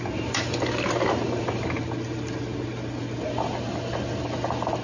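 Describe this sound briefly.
Electrolux LTD06 top-loading washing machine taking in water for its rinse, with water splashing and trickling into the drum over a steady low hum.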